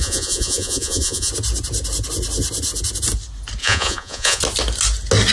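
Cloth rubbing ink onto card stock in quick short strokes, a fast scratchy rubbing for about three and a half seconds. It stops, and then come a few sharp clicks and taps as an ink pad is handled.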